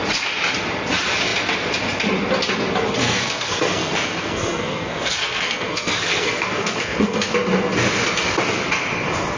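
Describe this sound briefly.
PET bottle blow moulding machine running: a loud, continuous clatter of machinery with frequent sharp clacks.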